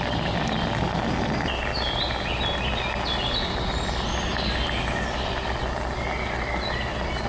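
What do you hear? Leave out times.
Birds chirping and calling now and then over a steady outdoor background.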